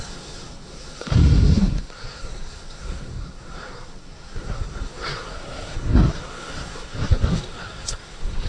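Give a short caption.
Gusty wind buffeting the microphone in irregular low rumbles.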